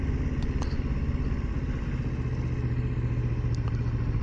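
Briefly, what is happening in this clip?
2020 Kawasaki Versys 650's parallel-twin engine running steadily at low speed as the motorcycle rolls along.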